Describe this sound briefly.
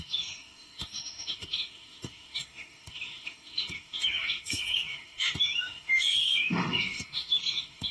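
Recorded birdsong played through a television's speakers: many short chirps and twittering calls.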